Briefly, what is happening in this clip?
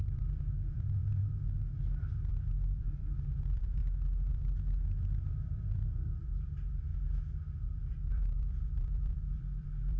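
Steady low rumble of a crew transfer vessel's engines and hull, heard from on board, with a faint steady whine above it.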